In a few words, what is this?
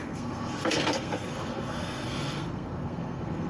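hand tools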